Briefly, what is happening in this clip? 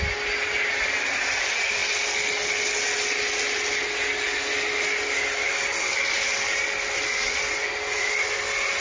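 Greenworks electric pressure washer running steadily, its motor and pump giving a steady whine under the hiss of a foam cannon spraying thick snow foam.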